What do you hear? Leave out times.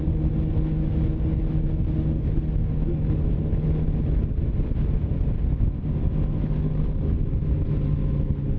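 Suzuki sportbike's inline-four engine heard from the rider's seat at road speed, over rushing wind.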